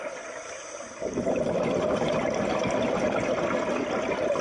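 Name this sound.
diver bubbles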